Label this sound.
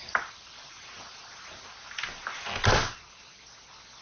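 deep frying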